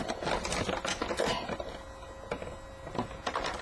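Clear plastic bag crinkling and crackling as it is handled, with a dense run of sharp crackles in the first second and a half, then scattered crackles.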